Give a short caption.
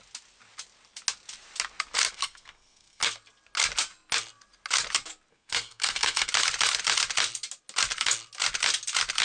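Tokyo Marui VZ61 Scorpion electric airsoft machine pistol firing, with single shots mixed with rapid full-auto bursts.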